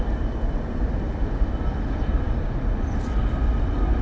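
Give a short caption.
Cessna business jet touching down and rolling out on the runway: a faint engine whine slowly falling in pitch over a steady low rumble.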